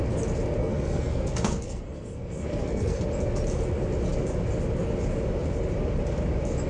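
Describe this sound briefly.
Cabin noise of a high-speed train running at speed on the Beijing–Shanghai high-speed line: a steady low rumble heard from inside the carriage.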